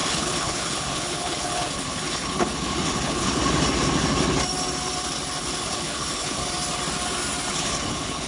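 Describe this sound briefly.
Homemade bandsaw mill running and ripping long, narrow acacia strips, the blade cutting through the wood over a steady machine noise.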